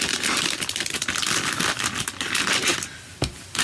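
Clear plastic zip-top bag being handled and opened: a dense run of crinkles and small sharp clicks that eases off about three seconds in, with one sharp click, then more crinkling near the end.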